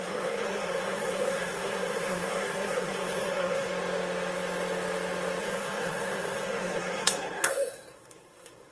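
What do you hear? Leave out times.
Wood lathe running at a steady speed with a constant motor hum and whine.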